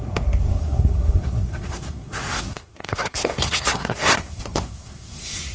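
Handling noise from a hand-held camera being moved about: a low rumble for the first half, then a run of scrapes, rustles and sharp clicks.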